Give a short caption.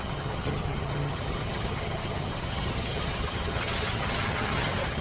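Steady rushing noise.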